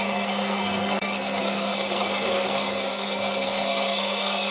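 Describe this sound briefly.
Benchtop bandsaw running and cutting a wooden board along a curve, a steady motor hum under the rasp of the blade.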